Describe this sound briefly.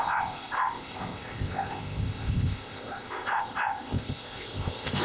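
Dogs at rough play, giving short high calls in three clusters.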